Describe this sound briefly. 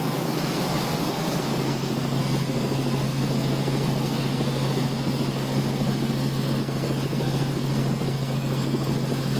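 Helicopter in steady flight heard from inside the cabin: rotor and engine running at a constant pitch, a strong low hum under an even rushing noise.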